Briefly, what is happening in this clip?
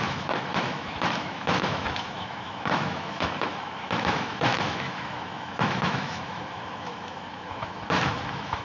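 Aerial fireworks shells bursting in a string of sharp, irregular bangs.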